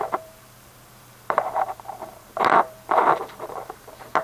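Handling noise: a few sharp knocks and soft rubbing as a small plastic 3D-printed figurine is turned in the fingers close to the microphone. The loudest knock comes a little past halfway.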